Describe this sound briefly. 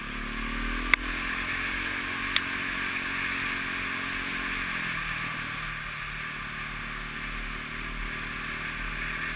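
KTM enduro motorcycle engine under way, its pitch rising and falling as the rider opens and closes the throttle, over a steady rushing noise.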